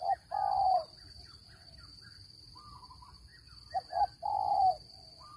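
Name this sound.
dove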